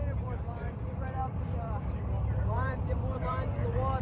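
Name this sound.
boat engine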